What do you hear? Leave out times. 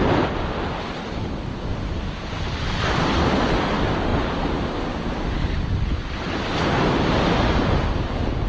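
Ocean surf.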